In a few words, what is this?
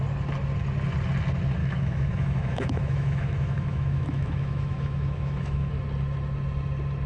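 engine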